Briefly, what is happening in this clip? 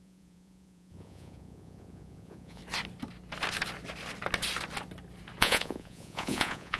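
A steady electrical hum.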